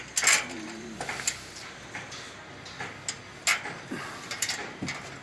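Scattered sharp clicks and knocks as a screw is fastened by hand into the underside of a playground structure's platform, fixing a slide in place.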